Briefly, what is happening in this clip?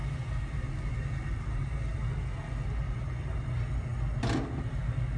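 A pot of soup at a rolling boil on the stove: a steady low rumble and hiss.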